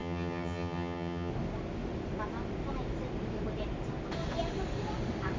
Linnei, Yunlin - inside the Trains
1 February, ~20:00